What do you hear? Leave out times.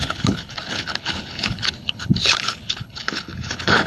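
Small cardboard box of a replacement PCV valve being handled and opened by hand, giving irregular crinkling and crackling scrapes of card.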